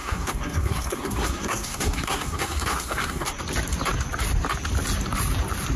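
Footsteps tapping on an asphalt path: sharp, irregular taps, about two to three a second.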